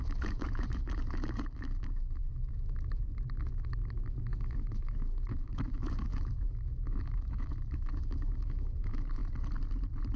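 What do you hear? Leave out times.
Chevy Colorado ZR2 pickup driving on a gravel dirt road, heard from inside the cab: a steady low rumble of tyres and drivetrain, with many small clicks and rattles over the top.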